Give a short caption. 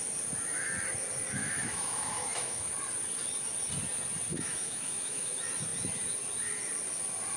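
Outdoor ambience of distant birds calling in short scattered calls, over a steady high-pitched drone.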